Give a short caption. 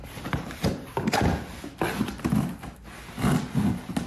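Cardboard shipping box being cut open and handled: irregular thuds, scrapes and rustles as the tape is slit and the flaps are pulled back.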